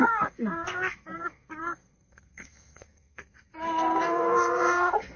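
Hens calling close to the microphone: a held call at the start and several short calls in the first two seconds, then a quiet gap with a few light taps, then one long drawn-out call lasting over a second near the end.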